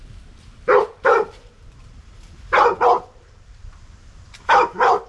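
A dog barking in pairs: three double barks, about two seconds apart.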